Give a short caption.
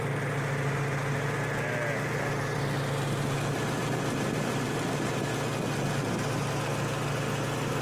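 Subaru STI's turbocharged flat-four idling steadily while air is bled from its cooling system, warming toward the thermostat opening.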